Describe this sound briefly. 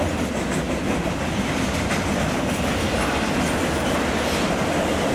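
Freight train of double-stack container well cars rolling past, steel wheels rumbling and clacking steadily over the rail joints.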